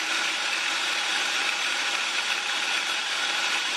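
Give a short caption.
Electric blender motor running steadily while grinding shallots, garlic and chilies into a chili paste.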